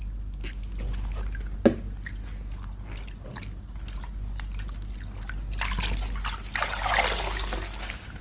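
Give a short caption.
Wet sponges squeezed in a basin of soapy water: water dripping and trickling back into the basin.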